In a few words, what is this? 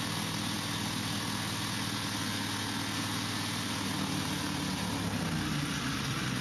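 aircraft engine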